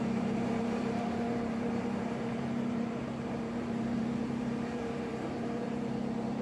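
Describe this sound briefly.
Boeing 727's Pratt & Whitney JT8D turbofan engines running at idle as the jet taxis slowly, a steady jet drone with a few held tones and no change in power.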